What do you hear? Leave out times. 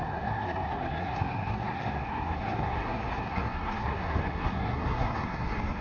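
Kelana Jaya Line LRT train running, heard from inside the carriage: a steady rumble under a motor whine that climbs slowly in pitch.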